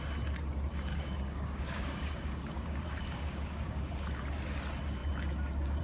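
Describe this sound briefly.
Steady low drone of a replica tall ship's engine as it motors slowly past, with a few faint clicks over it.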